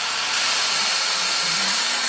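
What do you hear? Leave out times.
CNC router milling wood: the spindle runs with a steady high whine over cutting noise, while the stepper motors glide up and down in pitch as the gantry moves.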